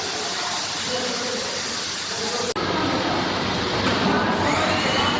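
Steam hissing steadily as a vertical autoclave vents through its solenoid exhaust valve during the automatic exhaust stage, with the chamber at about 115 °C. There is a momentary dropout a little before the middle.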